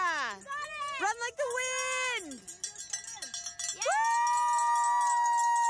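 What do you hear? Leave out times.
Spectator's high-pitched cheering yells: three long calls.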